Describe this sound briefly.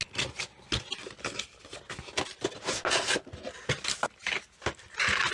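Cardboard product box being cut open with a utility knife and unpacked.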